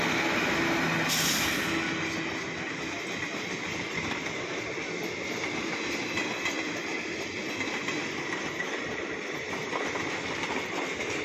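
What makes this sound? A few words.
passenger train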